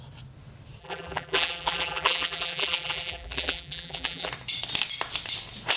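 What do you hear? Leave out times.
Dry dog kibble rattling and clicking in a plastic bowl as a baby's hand rakes through it, in several spells of dense small clicks with short pauses.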